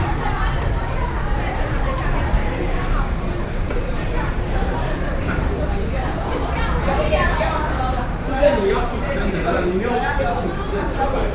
台北市中山區集英里 - Walking through the traditional market
Walking through the traditional market, Traffic Sound
Sony PCM D50+ Soundman OKM II
Taipei City, Taiwan